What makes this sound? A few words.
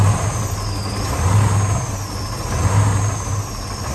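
car engine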